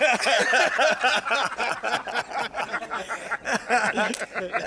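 Several men laughing and calling out excitedly in greeting, with a single sharp hand-slap of a high-five about four seconds in.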